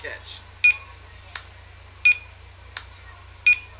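Checkout-scanner beeps alternating with sharp snaps in a steady rhythm, about one sound every 0.7 seconds, over a steady low hum: a beat built from scanning beeps and catch sounds.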